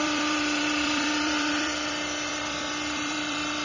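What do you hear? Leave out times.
Vertical hydraulic clothing baler's electric motor and hydraulic pump running with a steady hum.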